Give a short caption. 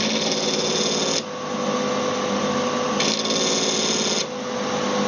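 Mini mill's spindle motor running with a steady hum, broken by four bursts of rasping noise as swarf is brushed off the workpiece.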